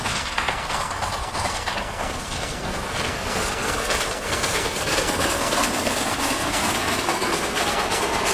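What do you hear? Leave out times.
A steam-hauled train passing, headed by LNER A4 Pacific 60019 Bittern, a three-cylinder streamlined locomotive.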